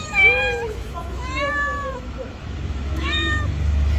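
Hungry stray cats meowing for food. There are about four drawn-out meows, the first two close together and overlapping.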